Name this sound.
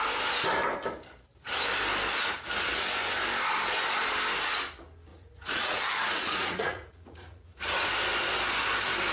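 reciprocating saw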